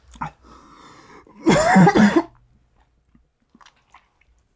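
A man coughing into his fist, his throat burning from a mouthful of ghost pepper hot sauce. A faint raspy breath comes first, then one loud cough with his voice in it about two seconds in.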